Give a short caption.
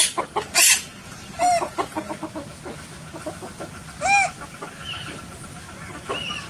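Rooster clucking and squawking in short arched calls.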